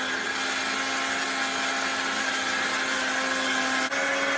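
Optimum 9200A high-speed blender running at full speed, blending a brim-full two-litre jug of thick smoothie. Its motor holds a steady, high, even whine.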